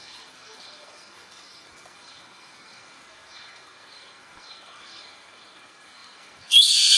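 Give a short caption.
Yellow-headed caracara calling.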